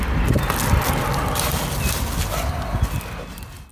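Hands scooping and patting wood mulch and dry leaves around a seedling, a rustling crackle with scattered small knocks that fades near the end.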